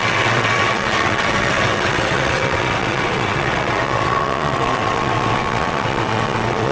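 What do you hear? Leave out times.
Ferrari 456M's V12 engine heard from inside the cabin under way.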